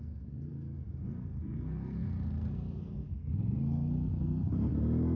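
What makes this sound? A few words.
ATV engine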